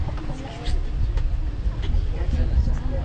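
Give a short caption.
Wind buffeting the microphone, a loud, uneven low rumble, with faint indistinct voices beneath it.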